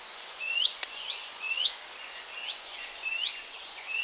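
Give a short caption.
A small bird calling over and over.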